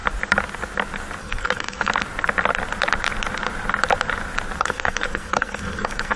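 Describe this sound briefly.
Rain pattering: a dense, irregular stream of close raindrop hits, over a steady low rumble.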